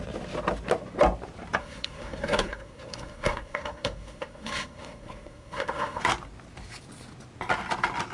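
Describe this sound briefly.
Hands handling paper and journaling supplies: irregular taps, rustles and short scraping rubs that come in clusters, with quieter pauses between them.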